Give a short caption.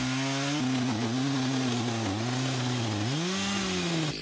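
Stihl MS 462 two-stroke chainsaw idling while a hammer drives steel-struck felling wedges into the back cut of a spruce.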